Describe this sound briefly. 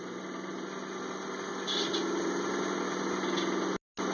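Mitsubishi Eclipse engine idling steadily.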